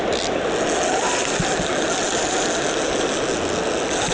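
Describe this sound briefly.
A few sharp clicks and rattles from a small inline fishing reel and rod being handled while a crucian carp is played in, over a steady background noise.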